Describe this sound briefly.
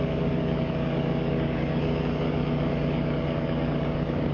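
Flanders Paramotor Silent Twin Trike's engine and propeller running steadily in flight, a constant drone with rushing noise over it.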